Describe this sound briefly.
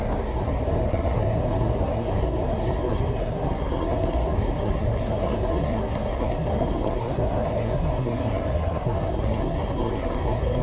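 Tour helicopter in steady flight heard from inside the cabin: a loud, even rumble with a steady high whine over it.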